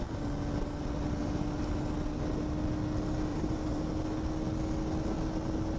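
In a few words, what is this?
motorcycle engine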